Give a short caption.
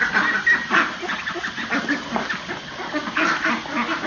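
A flock of 40-day-old ducks quacking and chattering without pause while they feed, many short calls overlapping.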